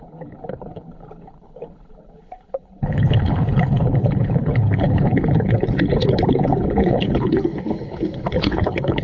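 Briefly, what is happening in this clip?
Scuba diver's exhaled breath bubbling out of the regulator underwater.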